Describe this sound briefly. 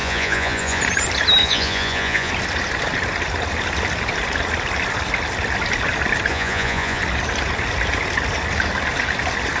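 Steady babbling of a stream, with a few short, falling bird calls now and then.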